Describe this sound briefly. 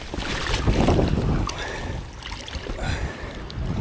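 Wind buffeting the microphone in uneven gusts over the wash of surf breaking on the beach.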